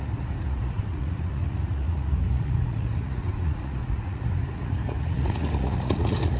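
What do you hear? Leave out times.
A 2005 Chevrolet Avalanche's V8 engine running steadily as the pickup drives slowly across a gravel lot, with its tyres crunching and popping over loose gravel.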